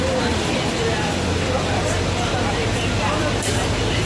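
Indistinct voices talking in the background over a steady low hum, with one short sharp click near the end.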